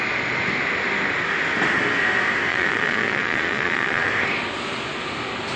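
Bottle-packing conveyor belt machine running: a steady mechanical running noise with a high whine that drops slightly in pitch and stops about four and a half seconds in.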